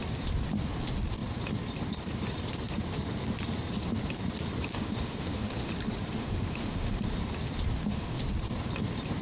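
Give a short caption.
Steady rain falling, with many individual drops striking close by as short sharp ticks and splashes on a wet railing.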